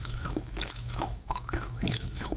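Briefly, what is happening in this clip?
Close-miked crunching and chewing of loess clay, gritty sharp crunches in the mouth.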